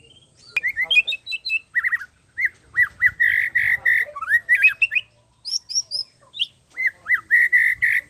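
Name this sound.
white-rumped shama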